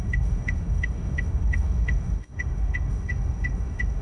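Inside a moving Daihatsu car: a steady low engine and road rumble, with the turn-signal indicator ticking evenly about three times a second.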